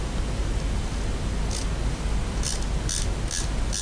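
Five faint, sharp computer mouse clicks in the second half, over a steady low hum.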